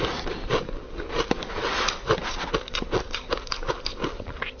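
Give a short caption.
Biting and chewing a block of powdery ice coated in matcha powder: a dense run of crisp crunches and crackles close to the mouth.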